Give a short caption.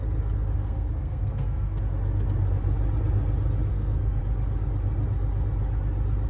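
Caterpillar 3406E inline-six diesel of a Freightliner FLD120 running steadily as the truck rolls slowly through a yard, a low drone heard from inside the cab. A few faint clicks.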